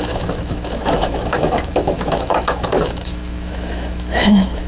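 Light crinkling and clicking of a small toy's clear plastic casing and its cardboard compartment being handled as the piece is pulled out, a quick run of sharp little crackles. A brief murmur of voice near the end.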